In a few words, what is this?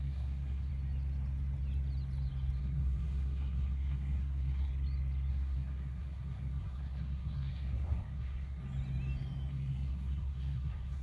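horse hooves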